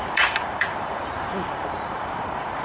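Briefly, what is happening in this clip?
Wooden Wing Chun long poles clacking against each other in sparring: a few sharp knocks, two of them louder, under a steady outdoor hiss.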